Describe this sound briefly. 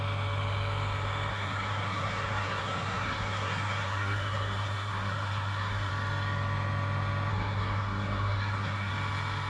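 Vacuum pump running steadily under a resin-infusion bag, giving a constant low hum.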